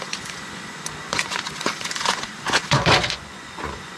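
Fresh ravioli dropped by hand into a stainless pot of boiling water: a few soft plops and splashes and some crinkling of the plastic package over the steady bubble of the boil, with a louder thump about three seconds in.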